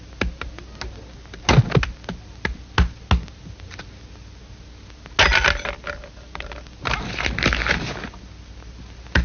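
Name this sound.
clock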